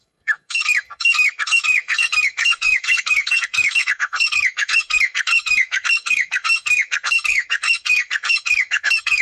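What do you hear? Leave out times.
Female grey francolin calling.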